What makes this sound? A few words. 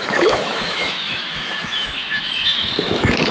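outdoor ambience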